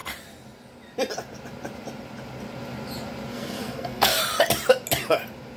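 A man's voice: the end of a loud wailing cry right at the start, then a short burst of coughing and throat-clearing about three and a half seconds in, over a faint steady hum.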